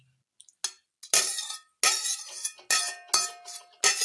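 Stainless steel spoon and plate clinking against a small steel mixer-grinder jar while cooked tomato and onion masala is pushed into it: several sharp, ringing metal clinks over the last three seconds.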